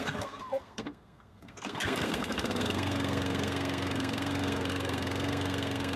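Gasoline walk-behind lawn mower engine running steadily at a constant speed, coming in about one and a half seconds in after a short quieter stretch with a few knocks.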